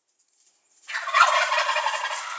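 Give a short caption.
A male wild turkey gobbling.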